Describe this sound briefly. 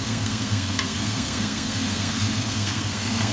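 Sliced chillies sizzling in a hot stainless-steel wok as they are stir-fried, with the spatula ticking and scraping against the metal now and then.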